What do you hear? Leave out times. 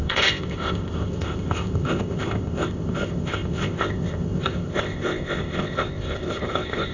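Metal motorcycle front-end parts being handled and fitted by hand: clinking, scraping and rubbing.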